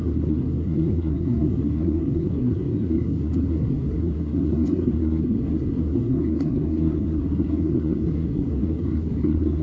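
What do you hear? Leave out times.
Boeing 737-800's CFM56-7B jet engines and airflow heard inside the cabin during the climb after takeoff: a steady low rumble.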